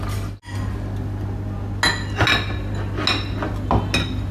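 Chopsticks clinking against a ceramic bowl while rice vermicelli is arranged in it: about six sharp clinks, starting about two seconds in.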